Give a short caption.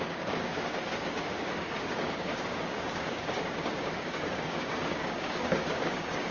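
Steady rain patter, an even hiss flecked with fine drops.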